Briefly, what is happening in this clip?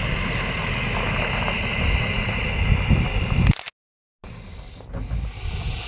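A vehicle engine idling with a steady low hum; after a short dropout, a steady noise without a clear source.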